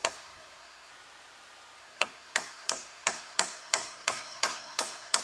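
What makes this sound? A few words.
hammer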